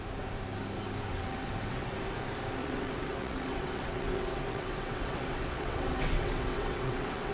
vianden, dam wall, generator room
Walking down and opening the doors to the generator room of the dam. The sound of the engines and SEO engineer Mr. Schuhmacher explaining that there is no machine active by the time to generate electricity.
Vianden, Damm, Maschinenraum
Hinuntergehend und die Türen des Motorenraums des Dammes öffnend. Das Geräusch von Maschinen und SEO-Mechaniker Herr Schuhmacher erklärt, dass gegenwärtig keine Maschine zur Energieerzeugung aktiv ist.
Vianden, Mur du barrage, salle des transformateurs
Descente et ouverture des portes qui mènent à la salle des générateurs du barrage. Le bruit des moteurs et M. Schuhmacher, l’ingénieur de SEO, expliquant qu’aucune machine n’est actuellement en train de produire de l’électricité.
Luxembourg